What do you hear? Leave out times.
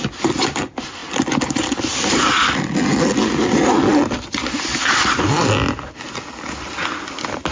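Hands handling a DJI fabric shoulder bag and its strap.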